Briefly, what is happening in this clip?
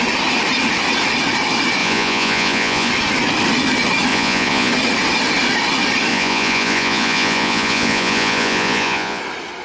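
Express passenger train of Indian Railways coaches passing close at high speed.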